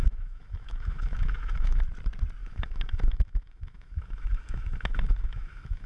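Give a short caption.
Scott Gambler 720 downhill mountain bike ridden fast down a dirt trail, heard from a rider-mounted camera. Wind rumbles over the microphone, and the tyres and the bike's frame and suspension give frequent knocks and rattles over the bumps.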